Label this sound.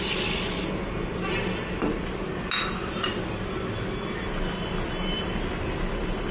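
pouring sugar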